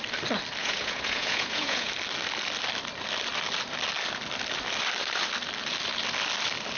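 Packaging crinkling and crackling unevenly as it is handled, with a few louder crackles about four and five seconds in.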